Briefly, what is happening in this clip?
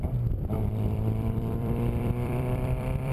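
Austin-Healey Frogeye Sprite Mk1's 1290 A+ engine through a single-box RC40 exhaust, pulling up through the gears: the note climbs in pitch, breaks briefly at each of three upshifts, and climbs again. Wind and road noise rush over the open cockpit throughout.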